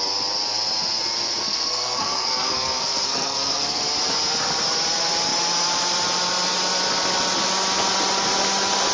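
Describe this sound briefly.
42cc two-stroke chainsaw engine driving a homemade go-kart, running hard with its pitch falling and rising as the throttle is worked.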